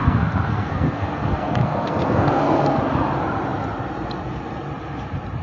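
A road vehicle passing by: its tyre and engine noise swells to a peak about two and a half seconds in, then fades away.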